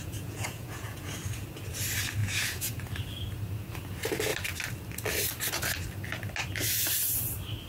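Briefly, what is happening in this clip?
A sheet of lined notebook paper being folded by hand on a wooden table: irregular rustling and crinkling as it is lifted, turned and its creases pressed flat, with a few sharp ticks among them.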